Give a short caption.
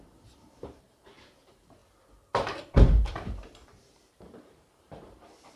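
A door being handled and shut indoors: a couple of knocks.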